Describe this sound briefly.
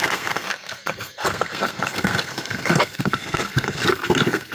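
Handling and mixing sounds: white powder poured from a plastic sack into water in a cut-down plastic jerrycan to make the slurry for charging drill holes. The sack rustles, and there are irregular knocks and scrapes.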